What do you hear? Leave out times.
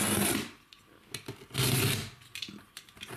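A utility knife cutting open a cardboard shipping box, with scraping and rustling of the cardboard and packaging in several long stretches broken by short pauses.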